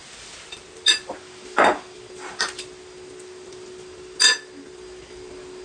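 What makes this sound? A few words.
spoon and bowl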